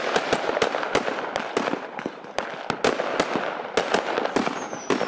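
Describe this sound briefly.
Fireworks going off overhead in a dense, continuous run of bangs and crackles. Several falling whistles cut through.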